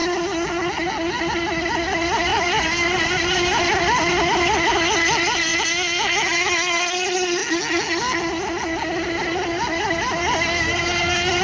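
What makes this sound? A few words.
model boat engine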